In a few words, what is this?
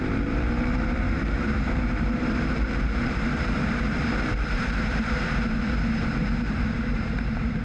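motorcycle engine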